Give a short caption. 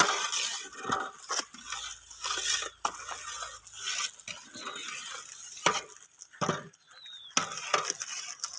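Long metal ladle stirring spiced liquid in a large aluminium cooking pot, knocking and clinking against the pot's sides at irregular moments.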